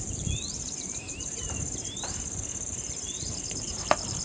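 Insects chirping steadily, with a short rising chirp that repeats at an even pace. About four seconds in, a single sharp crack of a cricket bat hitting the ball.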